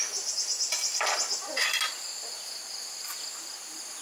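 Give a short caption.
A steady high-pitched chorus of insects, with scattered knife clicks and taps on a wooden cutting board as pineapple and green bell pepper are cut.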